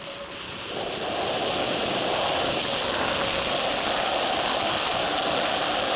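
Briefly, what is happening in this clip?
Motorcycle engine running at speed on a race track, heard from an onboard camera along with heavy wind rush on the microphone.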